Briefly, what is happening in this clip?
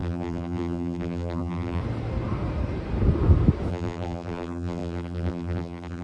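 Station platform ambience beside a standing JR West 207 series electric train: a steady low hum from the idle train.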